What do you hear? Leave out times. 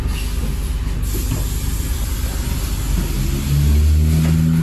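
Cabin noise of a London double-decker bus on the move: a steady low rumble of engine and road.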